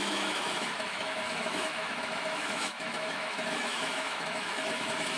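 Homemade wood lathe running with its electric motor, a steady tone over the hiss of a flat chisel cutting a spinning wooden stair spindle. The cut lets up briefly a little past halfway.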